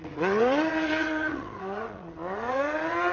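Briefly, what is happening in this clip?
Sportbike engine revved up and down in several quick sweeps.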